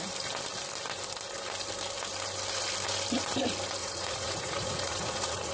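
Green chillies and chopped aromatics frying in hot oil in a pan: a steady sizzle with many sharp crackles and pops throughout.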